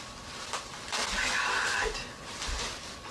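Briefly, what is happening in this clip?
Bubble wrap and plastic packaging rustling and crinkling as it is pulled apart by hand.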